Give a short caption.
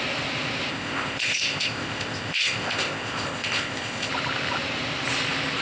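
Scattered metallic clinks and knocks of metal tongs working lumps of charcoal in a charcoal grill, over a steady background hum.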